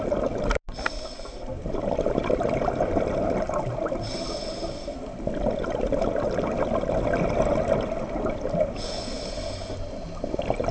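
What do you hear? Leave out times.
Scuba diver breathing through a regulator underwater.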